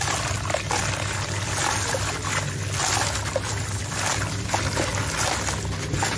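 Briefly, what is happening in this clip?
Wet sand-cement chunk studded with gravel being crumbled by hand into a tub of water: gritty crumbs and bits dropping and trickling into the water with irregular crackles and small splashes, over a steady low hum.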